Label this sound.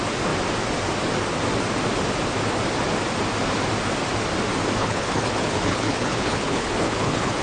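waterfall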